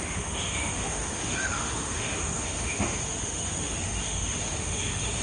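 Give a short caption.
Small birds chirping and twittering over and over.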